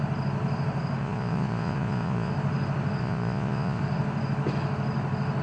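Crickets chirping in an even rhythm, about three chirps a second, over a low steady hum.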